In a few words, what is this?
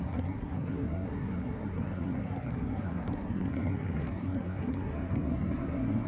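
engine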